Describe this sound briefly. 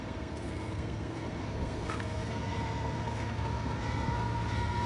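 BNSF freight train led by GE diesel locomotives approaching and coming alongside, its rumble growing steadily louder, with a steady high whine.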